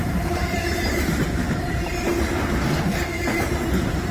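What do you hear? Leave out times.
Intermodal freight cars carrying truck trailers rolling past at speed: a loud, steady rumble and clatter of steel wheels on the rails, with a faint squeal that comes and goes.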